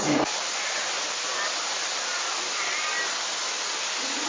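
Steady rush of falling water, an even hiss with no low rumble, starting abruptly about half a second in.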